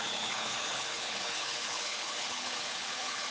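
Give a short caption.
LIRR DE30AC diesel-electric locomotive pulling a train out of a station, its EMD 710 diesel running under load with a steady drone and a whine that rises in pitch as the train gathers speed.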